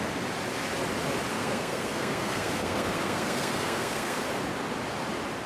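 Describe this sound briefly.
Lake Superior waves breaking and washing over a rocky shoreline: a steady rush of surf that swells and eases slightly.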